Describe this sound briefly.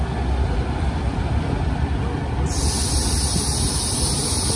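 Car driving along a gravel road: a steady low rumble of engine and tyres on loose gravel.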